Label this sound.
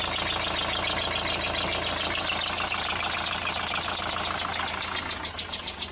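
diesel engine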